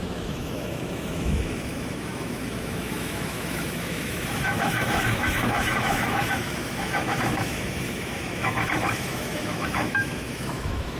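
Peppers, onions and tomatoes sizzling in a hot sauté pan, with a wooden spoon stirring them and scraping and rattling against the pan in several short bursts, from about five seconds in to about ten seconds in.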